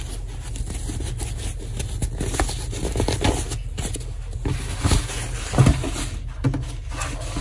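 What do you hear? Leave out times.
Heavy canvas fabric being handled, folded and rustled, with scattered small clicks and taps over a steady low hum.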